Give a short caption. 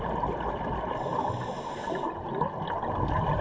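A scuba diver breathing through a regulator underwater.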